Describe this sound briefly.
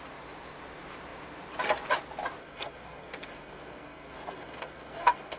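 Irregular clicks, clinks and scrapes of a screwdriver and fingers on the rusty pressed-steel parts of a 1970s Tonka toy forklift as it is worked apart, with a low steady hum underneath.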